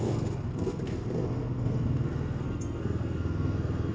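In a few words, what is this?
dirt bike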